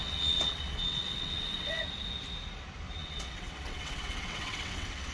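A high, steady squeal holds for about three seconds, and a second squeal at a slightly lower pitch comes in near the end, over a constant low rumble.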